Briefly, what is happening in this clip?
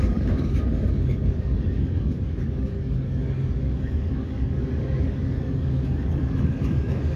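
CSX mixed freight cars (covered hoppers, loaded centerbeam flatcars, tank cars) rolling past close by: a steady rumble of steel wheels on rail.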